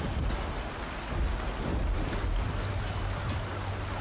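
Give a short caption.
Heavy rain pouring steadily.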